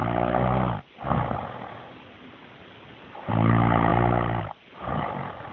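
A man snoring in his sleep: two long snores with a low buzzing pitch, about three and a half seconds apart, each followed by a short, softer breath.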